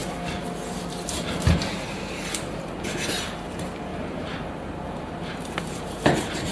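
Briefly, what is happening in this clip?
Kitchen knife slicing through raw pork neck on a wooden end-grain cutting board, with scattered sharp knocks of the blade meeting the board and of meat chunks being set down in a tray.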